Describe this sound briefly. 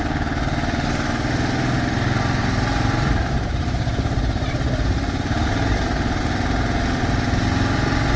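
Kawasaki KLR 650's single-cylinder four-stroke engine running as the motorcycle is ridden slowly between lanes of cars.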